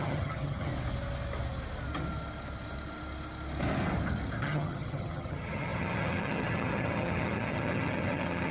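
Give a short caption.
Farm tractor's diesel engine running as it reverses and tips a trailer load of silage.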